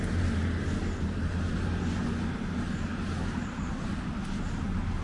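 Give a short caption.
A motor vehicle driving past on the street.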